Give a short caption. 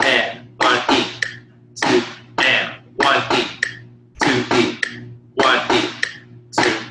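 Snare drum struck with sticks, playing a sixteenth-note reading exercise: short groups of sharp strokes broken by rests, in a steady pulse.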